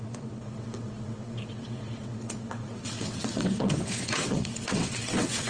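Plastic shrink wrap on a MacBook Air box being torn and pulled off, crinkling in a quick run of sharp crackles from about halfway in. Before that there are only a few faint ticks of a pen working at the wrap.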